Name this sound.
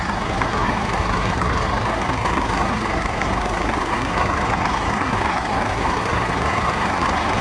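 truck engine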